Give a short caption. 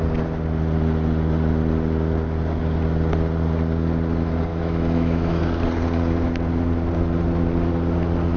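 Kawasaki Z800's inline-four engine running at a steady speed while riding.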